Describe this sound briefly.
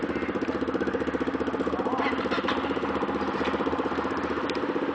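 Yamaha XT660's single-cylinder engine idling steadily at a standstill.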